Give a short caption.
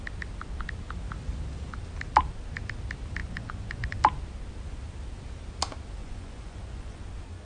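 Smartphone touchscreen keyboard clicks as a message is typed.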